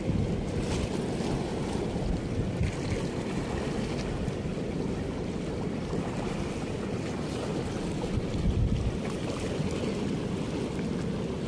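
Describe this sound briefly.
Steady rush of overflowing river water pouring through a weir's sluice gate, with faint scattered ticks over it.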